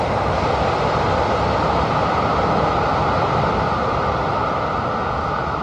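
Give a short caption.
JR Hokkaido KiHa 261 series diesel limited-express train passing close by and moving away: a steady rush of engine and wheel-on-rail noise that fades gradually as the train recedes.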